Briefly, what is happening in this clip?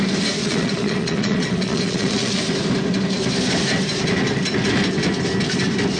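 Corn sheller running loudly and steadily, a constant machine hum with a dense rattle of kernels as a maize ear fed into its throat is stripped from the cob.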